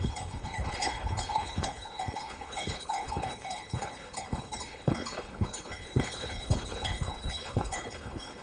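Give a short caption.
Bells on grazing livestock clanking and ringing continuously, with regular footfalls on the trail.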